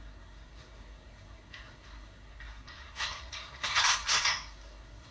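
A quick series of small plastic-and-metal clicks and clacks from an airsoft Hunter sniper rifle being handled, bunched together a little over two and a half seconds in, with the two loudest close together near the end of the run.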